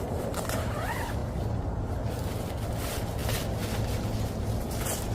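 Rain fly of a Big Agnes Fly Creek HV UL1 tent being opened: fabric rustling and a zipper drawn open, heard as a few short scratchy sounds over a steady low rumble.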